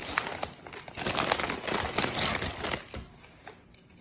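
Foil Doritos bag crinkling as a hand rummages in it for chips, in two spells of crackling, about a second and then nearly two seconds long.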